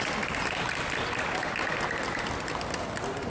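Audience applauding: many quick, irregular hand claps, starting suddenly and thinning out slightly toward the end.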